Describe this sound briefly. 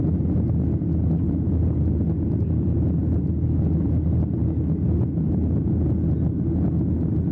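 Steady cabin noise of a Boeing 737-800 in flight, heard from a window seat over the wing: a loud, even low rumble of its CFM56 jet engines and the airflow over the fuselage, with no changes.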